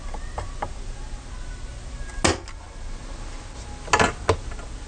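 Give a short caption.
Clicks and taps of hand tools on a circuit board while a capacitor is being desoldered and pried off. A few faint ticks come first.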